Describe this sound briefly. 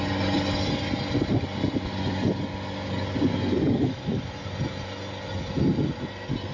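Engine of a tracked rice combine harvester running steadily as the machine drives away, a constant low hum with irregular rumbling bursts over it.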